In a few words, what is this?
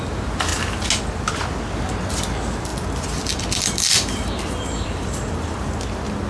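stapler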